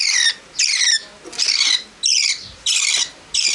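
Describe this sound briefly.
Budgerigar chick begging.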